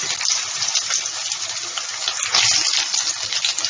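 Dried red chillies and coriander seeds sizzling in hot oil in a stainless-steel kadai: a steady hiss with scattered small crackles, and one louder crackle about two and a half seconds in.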